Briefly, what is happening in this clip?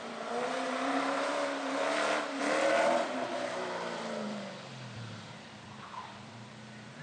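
Holden Commodore ute with an automatic gearbox driven hard up a hillclimb course. Its engine note repeatedly climbs in pitch and drops back, and grows louder and fainter as the car comes closer and moves away.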